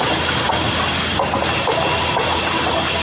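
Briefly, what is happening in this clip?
High-speed center split resaw running and ripping a steady stream of kiln-dried pine boards.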